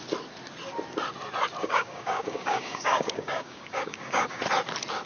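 Black Labrador retriever panting in short, irregular breaths as it searches with its nose down in dry grass.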